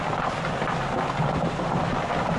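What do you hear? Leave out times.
Tyres of a small open vehicle rolling over a gravel road: a steady crunching of gravel with scattered small clicks and rattles.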